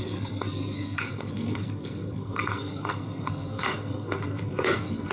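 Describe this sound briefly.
Teeth biting and crunching a hard white stick.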